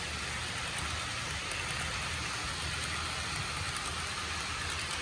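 HO scale MTH model diesel locomotive and its double-stack freight cars rolling past on the track: a steady rushing noise of wheels on rail, with a low engine drone underneath.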